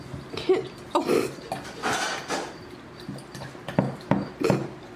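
Golden retriever lapping water from a ceramic mug, tongue and muzzle knocking against the mug in irregular wet laps and clinks.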